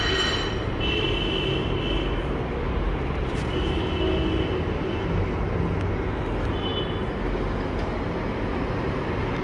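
Steady traffic rumble, with a few short, high, steady tones about a second long each, near the start and again around the middle.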